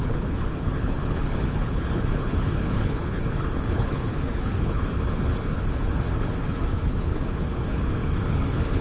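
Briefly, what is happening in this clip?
Kawasaki Vulcan S's 649 cc parallel-twin engine under way at road speed.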